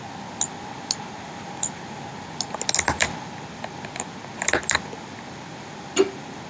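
Computer keyboard keys and mouse buttons clicking. A few faint single taps come first, then a quick cluster of clicks about two and a half seconds in, and a louder pair around four and a half seconds in.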